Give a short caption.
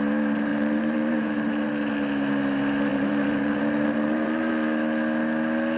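2022 Aprilia Tuono V4 Factory's 1077 cc V4 engine with an Akrapovic slip-on exhaust, running hard at high revs.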